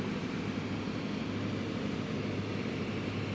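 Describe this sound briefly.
Steady hum of heavy machinery.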